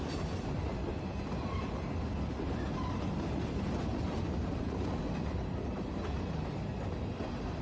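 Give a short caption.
Freight train of covered grain hopper cars passing fast and close: a steady loud rolling noise of steel wheels on rail.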